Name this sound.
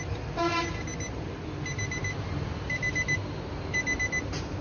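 car warning chime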